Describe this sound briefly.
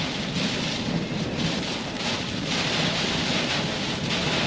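Heavy rain pounding on the windshield and roof of a moving vehicle, heard from inside the cab.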